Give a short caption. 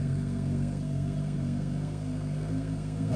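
2021 Kawasaki ZX-6R's inline-four engine breathing through a newly fitted M4 Street Slayer exhaust with its baffle still in.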